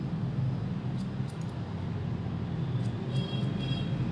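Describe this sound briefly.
Barber's shears snipping hair cut over a comb, a scattering of short sharp snips with a couple of brief high rings from the blades, over a steady low rumble.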